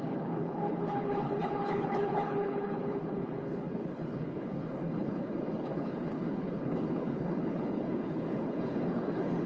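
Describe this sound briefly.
R68A subway train running through the station without stopping, with a steady rumble that builds as it nears and passes.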